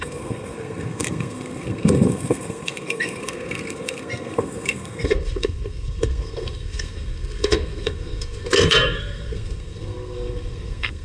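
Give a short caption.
Metal hand tools clicking and clinking against bolts and axle parts while the 10 mm bolt of the rear wheel speed sensor is being removed.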